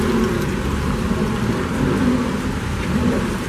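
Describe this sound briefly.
LPG engine of a Cat GP35N forklift running as the truck moves about.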